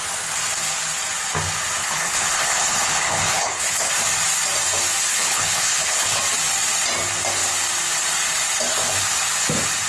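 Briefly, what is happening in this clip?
Egg fried rice base of chopped vegetables and soy sauce sizzling in hot oil in a metal kadai, stirred with a metal spatula that scrapes and clicks against the pan.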